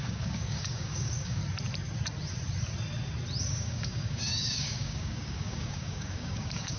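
Outdoor ambience: a steady low rumble, with birds chirping high over it and a short rising-and-falling call about four and a half seconds in.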